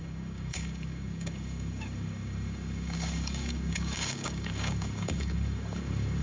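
Pruning tool cutting twigs on a lộc vừng (Barringtonia) tree: a loud sharp snip about half a second in, then a few smaller snips and some rasping cuts in the middle. A steady low hum runs underneath.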